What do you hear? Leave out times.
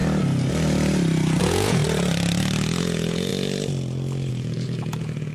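Small dirt bike's engine revving up and down as it is ridden. The pitch climbs and falls with the throttle.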